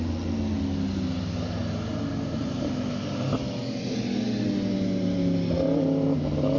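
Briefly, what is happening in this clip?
Motorcycles riding through a hairpin bend. Their engine notes fall in pitch as they slow into the turn and rise as they accelerate out.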